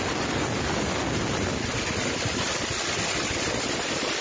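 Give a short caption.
Steady loud hiss and rush of onion-peeling machines running.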